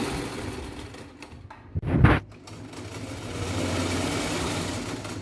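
Singer sewing machine driven by its electric belt motor, running in spells under the foot pedal: it runs, slows and stops, runs again for a couple of seconds, then dies away near the end. A short loud bump about two seconds in.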